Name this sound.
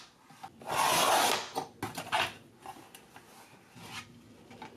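paper trimmer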